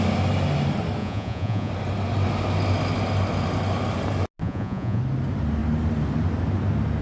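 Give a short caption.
Diesel engines of double-decker intercity coaches: one coach pulls past and away.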